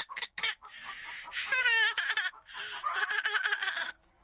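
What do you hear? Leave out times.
High-pitched laughing and squealing in several bursts, with a quick wavering pitch.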